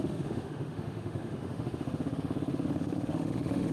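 A vehicle engine running with a fast, even beat. It eases off slightly about half a second in and picks up again toward the end.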